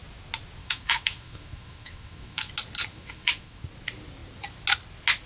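Light, sharp clicks, a dozen or so at irregular intervals and some in quick pairs, as a metal hex driver is seated in and turned on the small cap screws of a plastic spur gear, snugging each screw down in turn.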